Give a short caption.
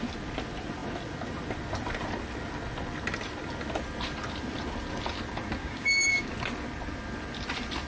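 O gauge model freight wagons rolling over the track: scattered light clicks of wheels crossing rail joints and pointwork over a steady low hum.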